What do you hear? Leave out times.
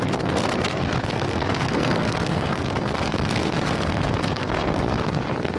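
Heavy wind buffeting on the microphone of a moving vehicle, with the vehicle's running and road noise underneath. No hoofbeats stand out.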